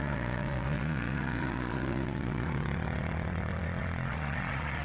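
Polaris Sportsman 570 ATV's single-cylinder engine running steadily at low speed as the quad drives slowly past close by through deep snow.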